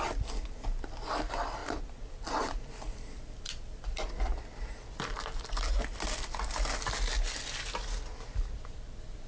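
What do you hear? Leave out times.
Cardboard trading-card boxes being handled and opened.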